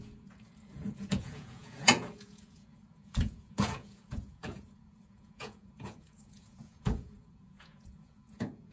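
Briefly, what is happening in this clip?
Kitchen knife cutting raw chicken breast on a plastic cutting board.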